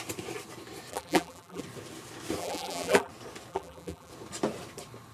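A boxed toy motorcycle figure being unpacked by hand: scattered clicks and taps and a brief rustle of packaging being handled.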